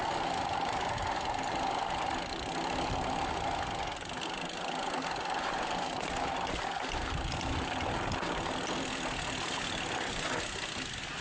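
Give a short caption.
Mountain bike's rear freehub buzzing steadily as the rider coasts, over a low rumble, with a few sharp knocks from the bike.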